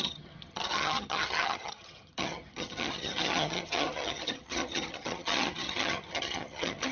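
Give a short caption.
Barnacles being scraped off a fishing boat's hull by hand: irregular runs of rough, rasping scraping strokes, with short pauses between them.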